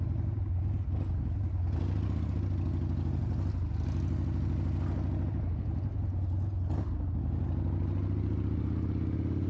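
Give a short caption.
Harley-Davidson V-twin motorcycle engine running steadily at road speed, heard from on the bike, with a few sharp clicks over it.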